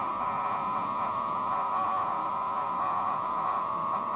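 Linksmart LSM09 electric water-jug dispenser pump running with a steady whine from its small motor, which turns freely now that its jammed shaft has been freed.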